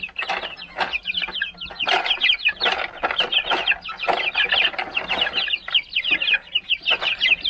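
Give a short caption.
A flock of 39-day-old Silver Laced Wyandotte chicks peeping, with many short, high calls overlapping without a break.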